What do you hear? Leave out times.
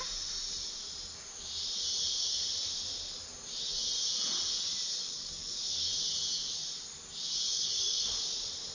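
Tropical forest insect chorus: a steady very high-pitched drone.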